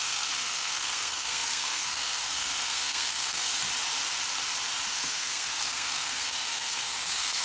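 Slices of marbled beef searing in a frying pan, sizzling steadily.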